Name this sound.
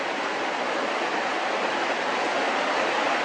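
noise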